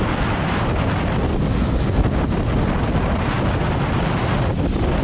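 Steady wind noise buffeting the microphone of a sled speeding downhill at around 50 km/h, mixed with the rush of the sled sliding over packed snow.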